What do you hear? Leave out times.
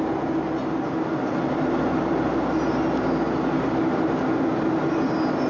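Steady cabin drone of a Boeing 757-300 airliner in cruise, the engines and rushing airflow blending into an even, unchanging roar with a low hum.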